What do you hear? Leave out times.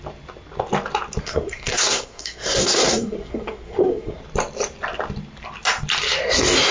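Close-miked eating of spicy tteokbokki.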